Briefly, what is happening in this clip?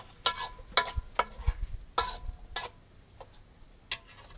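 A metal spoon stirring and scraping sambal in a metal wok over a gas stove.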